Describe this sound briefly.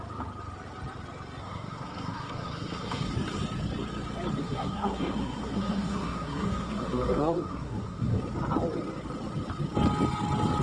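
Motorcycle running along a rough unpaved road, its engine and road rumble mixed with wind on the microphone.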